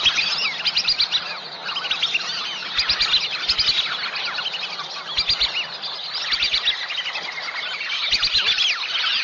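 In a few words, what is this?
whistling duck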